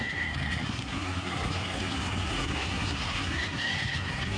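Motorcycle cruising at speed on an open road: steady engine rumble under wind rush on a helmet-mounted microphone, with a thin high whistle coming and going twice.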